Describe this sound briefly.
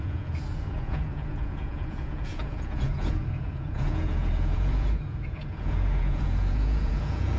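Semi truck's diesel engine heard from inside the cab while driving and working up through the gears: a steady low drone with a whine that climbs in pitch and falls back several times, with short dips in loudness at the gear changes.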